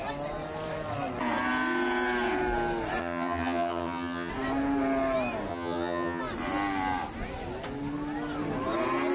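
A herd of cows and bulls mooing, many drawn-out calls overlapping one another, several at a time.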